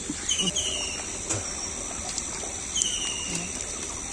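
Outdoor ambience: a steady high-pitched drone of insects, with two short falling bird calls, one about a second in and one about three seconds in, and a few faint clicks.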